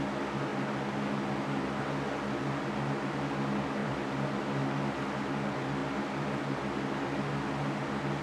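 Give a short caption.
Large metal-caged Mastercraft fan running steadily: an even rush of air over a constant low hum from the motor and blades.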